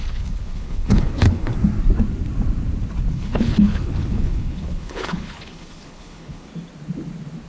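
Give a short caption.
Water lapping against the hull of a small fishing boat under a low rumble of wind on the microphone, broken by sharp knocks on the boat and several brief swishing noises.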